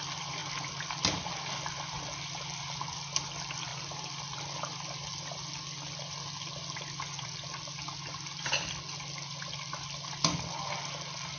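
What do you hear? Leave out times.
Pakoras deep-frying in hot oil in a kadai: a steady sizzle, with a few light clinks of a steel skimmer against the pan as they are lifted out. A low steady hum runs underneath.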